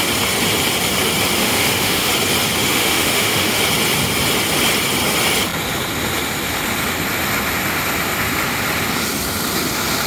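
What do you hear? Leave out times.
Loud, steady rush of fast floodwater pouring over a concrete weir spillway and churning white in the pool at its foot.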